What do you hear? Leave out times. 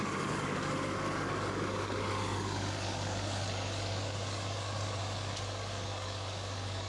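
Fiat 480 tractor's three-cylinder diesel engine running steadily under load.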